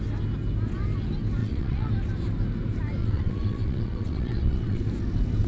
Bali District, New Taipei City - Yacht travel